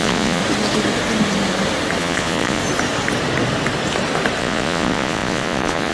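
Steady hubbub of a large outdoor crowd, with a few faint ticks in the middle.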